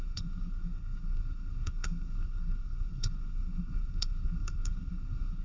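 Audi S5's engine idling with a steady low rumble, with several sharp, light clicks scattered irregularly over it.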